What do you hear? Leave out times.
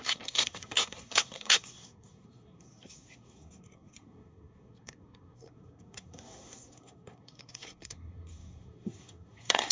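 Small pieces of paper and tape handled on a desk.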